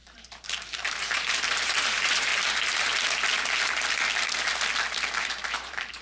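Church congregation applauding, with many hands clapping: it swells about half a second in, holds steady, and fades out near the end.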